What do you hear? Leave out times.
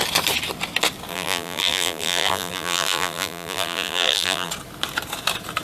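Scissors snipping and paper handling as a printed paper playing-card tuck-case template is cut and folded around a deck: sharp snips and clicks over light crinkling and rustling.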